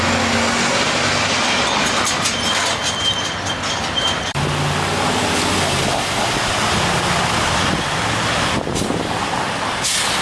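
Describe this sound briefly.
Diesel engines of semi-trucks running as tractor-trailers drive through a roundabout, with a low drone whose pitch shifts, over tyre and road noise.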